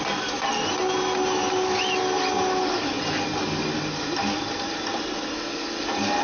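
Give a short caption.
Raimondi tower crane's electric drive motors heard from the operator's cab, over a steady hum.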